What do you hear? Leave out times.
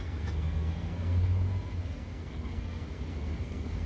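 Wind buffeting the microphone, a fluctuating low rumble.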